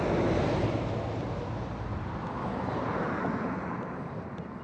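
A road vehicle passing by, its noise fading away.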